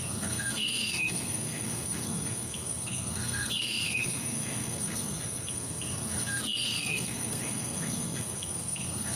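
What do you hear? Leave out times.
A room of caged canaries and finches chirping and twittering, many short overlapping calls at once.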